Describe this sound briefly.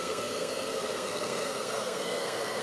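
Pro Moser 3000 W hair dryer running steadily on its first speed setting: a continuous rush of blown air over the motor's hum.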